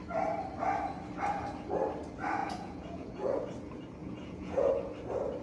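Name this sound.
dog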